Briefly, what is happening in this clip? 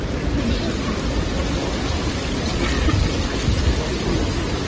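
Steady outdoor street ambience: an even hiss over a low, shifting rumble, with no distinct events.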